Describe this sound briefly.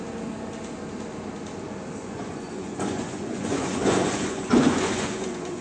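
Cabin sound of a BredaMenarinibus Monocar 231 CU natural-gas city bus under way: its engine drones steadily with road rumble.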